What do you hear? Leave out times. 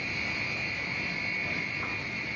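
Automatic glass loading and cutting machine running: a steady machinery hum with a constant high-pitched whine that does not change.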